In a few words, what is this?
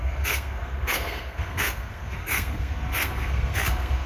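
broom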